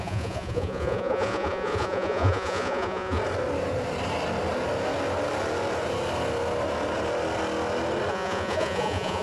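Drag cars doing burnouts: engines held at high revs with a wavering pitch while the rear tyres spin and smoke.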